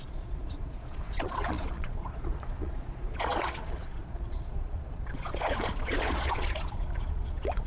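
A hooked carp splashing and thrashing at the water's surface in short bursts: about one and a half seconds in, again around three and a half seconds, and longest from about five and a half to nearly seven seconds, over a steady low rumble.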